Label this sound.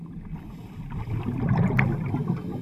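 diver's exhaust bubbles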